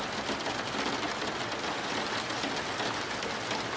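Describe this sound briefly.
Steady rain falling, an even hiss of many drops with scattered louder patters.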